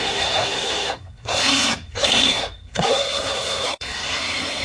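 Power drill with an 11/64-inch bit drilling out the rivets in a strut-tower plate, running at a steady whine. It cuts out just after a second in, comes back in two short bursts, then runs steadily again.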